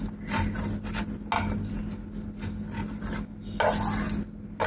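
Steel spoon scraping and rubbing on a non-stick frying pan as cooking oil is spread over a thepla cooking on it. There are a few louder scrapes about one and a half seconds in and again near the end.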